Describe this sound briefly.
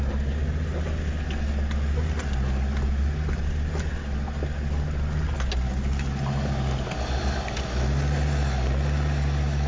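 Land Rover Discovery 2's Td5 five-cylinder turbodiesel running steadily while the vehicle crawls over a rough, rocky track, heard from inside the cabin. Scattered knocks and rattles sound over the engine.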